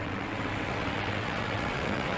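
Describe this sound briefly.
A car approaching and passing on a highway.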